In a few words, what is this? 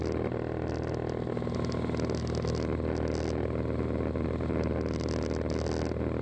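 aircraft engine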